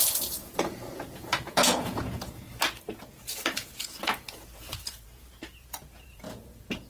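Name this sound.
running water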